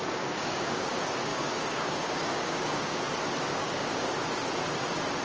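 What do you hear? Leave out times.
Steady, even rush of running water, unchanging throughout, with no duck calls heard over it.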